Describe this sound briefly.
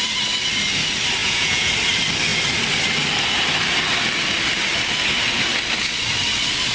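Several battery-powered Plarail toy trains running on plastic track. Their small gear motors make a steady whir with several high whining tones that drift slightly in pitch.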